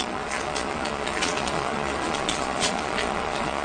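Pringles potato chips being chewed: irregular, crisp crunches scattered through the whole stretch, over a low steady hum.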